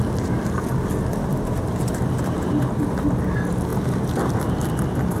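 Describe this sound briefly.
A lop-eared rabbit chewing a leaf close to the microphone: a quick, irregular run of small crisp crunches.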